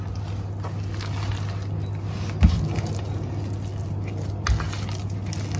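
A spoon stirring a thick túró (curd cheese) filling with vanilla pudding mixed in: soft squishing and scraping in the bowl, with a sharp knock about two and a half seconds in and a lighter one about four and a half seconds in, over a steady low hum.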